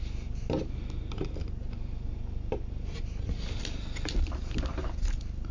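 Trading cards being handled and set down on a table: scattered light taps and clicks, with one sharper knock about half a second in, over a low steady room hum.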